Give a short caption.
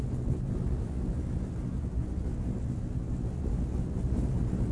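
A car driving at a steady speed: a continuous low rumble of the car and its tyres on the road, with wind buffeting a microphone mounted on the outside of the car.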